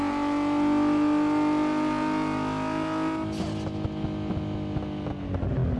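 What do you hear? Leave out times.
A car's engine accelerating through the gears.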